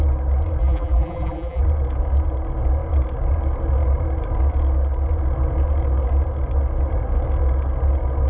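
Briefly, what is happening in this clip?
Wind rumbling over the microphone of a handlebar-mounted action camera on a moving road bike, with tyre and road noise underneath.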